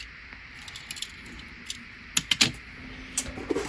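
A few faint, sharp clicks and taps, several close together about two and a half seconds in and one more near the end, from a small diecast toy car and its packaging being handled and the car set down on a hard tabletop.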